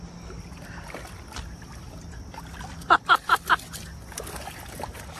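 Shallow creek water running over gravel, with a few light splashes. About halfway through, four quick, loud vocal exclamations from a person.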